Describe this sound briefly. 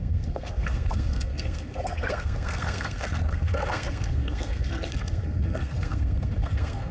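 Small splashes and drips of shallow water as hands and a fishing net are worked through it.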